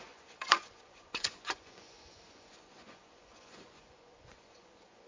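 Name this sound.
sticks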